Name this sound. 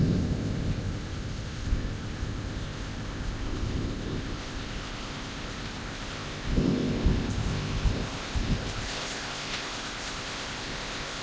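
thunderstorm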